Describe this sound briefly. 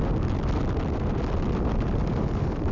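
Loud, steady wind rumble on the microphone of a moving motorcycle, a Hero Xpulse 200, with road and engine noise under it.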